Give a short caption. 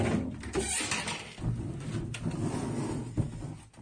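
Wooden cupboard doors being handled and opened: a run of scraping and rustling with a few sharp knocks.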